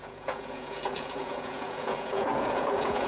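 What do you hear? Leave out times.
Musique concrète built from recorded railway sounds.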